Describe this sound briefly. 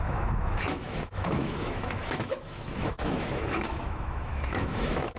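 Skateboard rolling on asphalt and a quarter pipe, with many sharp clacks and thuds of the board hitting the ramp and the ground.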